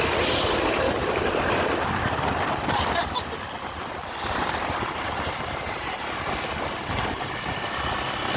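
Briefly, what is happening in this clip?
Motorcycle riding through traffic: steady engine and wind noise at the rider's helmet camera.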